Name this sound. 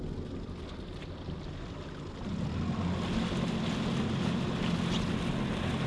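outboard motor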